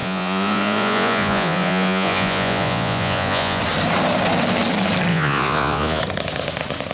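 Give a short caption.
Rally cars, among them a Mitsubishi Lancer Evolution, driven hard on a gravel stage one after another: engines revving high and dropping repeatedly through gear changes, with short lulls between cars.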